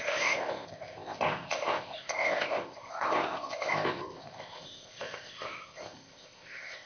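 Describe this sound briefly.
Metal spatula scraping and clanking against a metal kadai as pointed gourd and potato pieces are stirred and fried.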